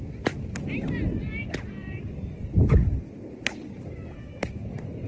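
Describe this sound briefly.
A small 4-foot paracord bullwhip with a bamboo chopstick core cracking again and again as it is swung.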